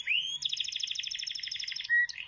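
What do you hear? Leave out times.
A songbird singing rapid trills of repeated falling chirps and whistled notes, in sections that start and stop abruptly.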